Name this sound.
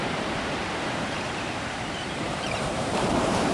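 ocean surf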